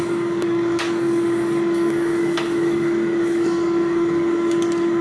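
A loud, steady machine hum that cuts off suddenly near the end, with a few light knocks as a glass jug and a plate are set down on a bamboo tray.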